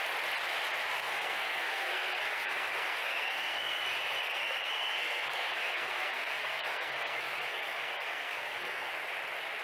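Audience applauding, steady for about ten seconds and fading near the end, with a brief high tone cutting through about three and a half seconds in.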